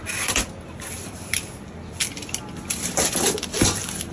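Cardboard shipping box being cut open and handled with a snap-off utility knife: scraping and rustling of cardboard with a few sharp knocks, one just under half a second in and a cluster around three and a half seconds in, the loudest of them about three and a half seconds in.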